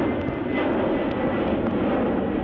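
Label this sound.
jet aircraft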